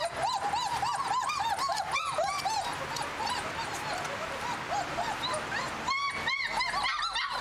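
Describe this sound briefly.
A litter of German Shepherd puppies whining and yelping. One long, slowly rising whine comes first.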